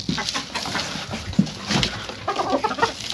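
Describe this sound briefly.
Domestic hens clucking in short calls while feeding, with scattered light taps and rustles.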